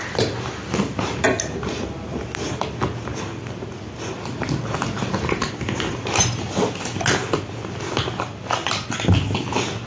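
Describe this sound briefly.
Golden retriever puppy chewing a hard plastic toy: faint, irregular clicks and gnawing sounds, a few sharper clicks here and there.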